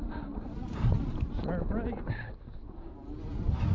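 Electric hardtail mountain bike rolling down a rough dirt singletrack: a steady low rumble from the tyres and the ride over the ground, with the bike rattling and knocking over bumps, the sharpest knock about a second in.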